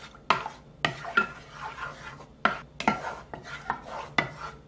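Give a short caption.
Wooden spatula stirring flour into cold water in a small nonstick saucepan, with many quick, irregular knocks and scrapes against the pan as the flour is worked into a slurry before heating.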